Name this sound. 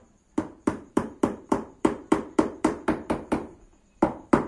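hammer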